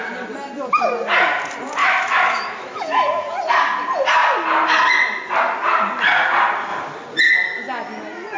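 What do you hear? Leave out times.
A dog barking repeatedly and excitedly as it runs an agility jumping course, with several sharp barks through the run.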